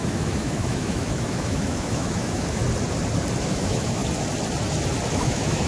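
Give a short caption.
Shallow river water running over rocks and small riffles, a steady rushing.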